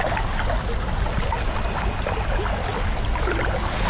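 Steady rush of running creek water, with a few faint ticks over it.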